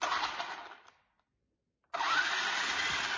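Traxxas Rustler RC truck's newly fitted brushless motor spinning the drivetrain and wheels with no load, in two throttle bursts: a short one about half a second in that winds back down, then a longer, steady one from about two seconds in.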